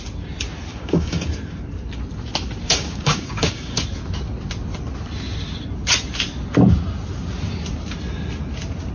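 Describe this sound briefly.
Duct tape being pulled off the roll and torn into strips, heard as scattered short crackles and snaps, with handling knocks.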